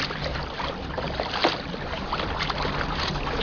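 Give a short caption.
Wind buffeting the microphone, with water sloshing and splashing against a kayak hull in irregular small splashes.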